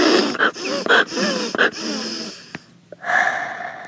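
A child's voice making wheezing, gasping noises. Three short gasps come in quick succession, then a longer breathy wheeze about three seconds in.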